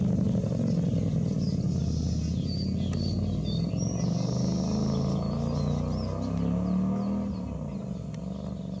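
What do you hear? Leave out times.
A motor vehicle's engine passes by.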